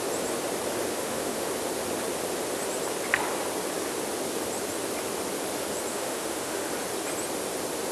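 Steady rushing outdoor ambience, an even noise like distant running water. Faint high double chirps come every second or so, and there is one brief sharp chirp-like sound about three seconds in.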